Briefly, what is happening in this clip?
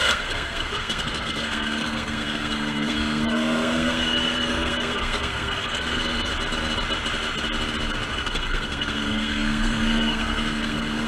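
A TM Racing 250cc dirt bike engine under way, its pitch repeatedly rising as it accelerates and dropping back.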